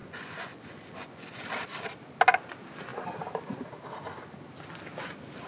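Paper rustling and scraping as a trail register notebook is handled and put back in a wooden register box, with a sharp knock about two seconds in.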